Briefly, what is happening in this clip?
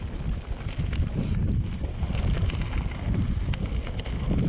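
Wind buffeting the microphone of a riding mountain biker's action camera, over the clatter and rattle of the bike on rough trail, with many short knocks.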